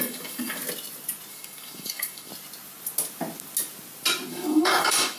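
Kitchen utensils and dishes clinking and knocking as food is handled on a wooden cutting board and into a plastic food processor bowl: scattered light clicks, with a longer, louder clatter about four and a half seconds in.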